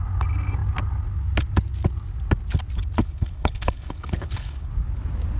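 A metal detector pinpointer sounds a short steady alert tone about half a second in. Then, from about one and a half seconds in, a curved metal blade chips and scrapes at old brick and mortar in a quick run of sharp clicks and knocks, over a steady low rumble.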